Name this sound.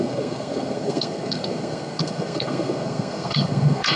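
computer keyboard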